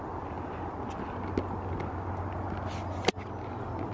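Steady low rumble of wind and handling noise on a handheld camera's microphone while walking, with a few faint clicks and one sharp click about three seconds in.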